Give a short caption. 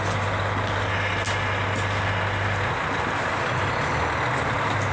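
Diesel engines of a two-car JR Hokkaido KiHa 143 railcar train idling with a steady low hum.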